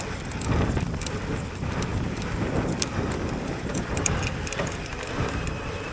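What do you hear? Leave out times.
Mountain bike ridden fast down a dirt trail, heard from an on-bike or helmet action camera: tyres on dirt, the bike rattling over bumps, and wind on the microphone.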